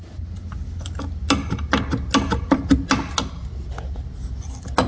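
Connecting rod of a torn-down Polaris Ranger 700 XP engine clacking against its crankshaft journal as it is rocked by hand, a string of sharp irregular clicks with a stronger one near the end. The clack comes from play that should not be there, the source of the engine's knock, from a worn rod bearing after running low on oil.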